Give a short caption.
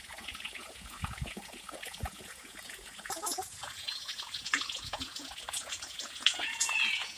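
Small fountain jets splashing and trickling steadily into a pond.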